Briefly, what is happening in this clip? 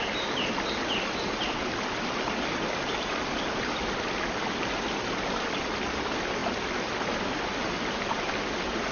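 Steady rushing noise like a flowing stream, with short runs of quick high chirps a few times.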